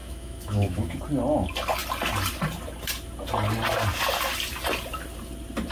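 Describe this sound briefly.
A hooked crucian carp splashing and thrashing at the water surface as it is played toward the bank.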